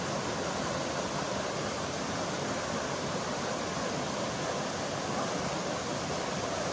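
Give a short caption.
Rainforest river rushing over rocks and small falls: a loud, steady rush of water.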